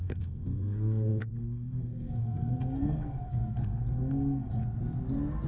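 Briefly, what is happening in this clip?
Alfa Romeo Giulia Quadrifoglio's twin-turbo V6 heard from inside the cabin, revving up and dropping back over and over as the car is driven hard around a track, accelerating and easing off through the gears.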